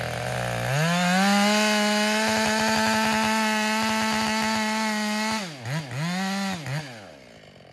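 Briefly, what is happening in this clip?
Two-stroke chainsaw revving up to full throttle and cutting into the trunk of a poplar being felled, held at a steady high pitch through long cuts.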